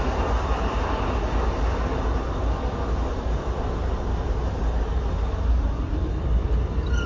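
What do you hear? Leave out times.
GE ET44AH locomotive's V12 diesel engine running, heard from the unit's outside walkway: a loud, steady, heavy rumble.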